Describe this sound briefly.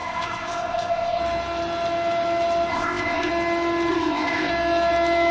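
Locomotive air horn sounding a long, unbroken blast.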